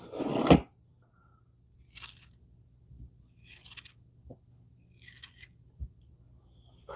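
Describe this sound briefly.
Kitchen handling sounds.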